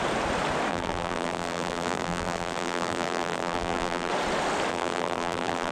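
Shallow, fast river water flowing over a stony riffle: a steady, even rushing.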